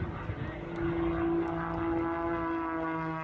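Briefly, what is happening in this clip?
Single-engine aerobatic propeller plane in flight.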